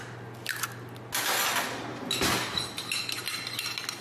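An egg cracked on the rim of a stainless steel mixing bowl: a series of sharp taps and clinks, with a louder knock about halfway through as the shell breaks and the pieces are set down in a small bowl.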